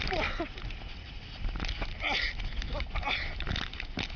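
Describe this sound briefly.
Rushing, scraping snow noise from a fast slide on the back down a steep snow slope, with snow spraying over the microphone.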